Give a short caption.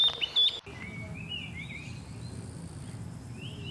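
A Chinese hwamei singing: a fast, varied run of whistled phrases over a low rumble.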